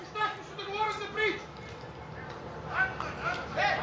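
Men's voices talking in short snatches, with a quieter pause in the middle.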